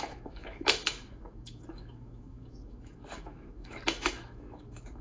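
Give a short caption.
Scattered small clicks and crinkles from a plastic water bottle being drunk from and handled, its cap twisted, over a low steady hum.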